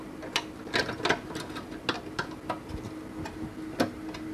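Irregular clicks and taps of a circuit board being pressed and fitted onto its standoffs by hand, over a faint steady hum.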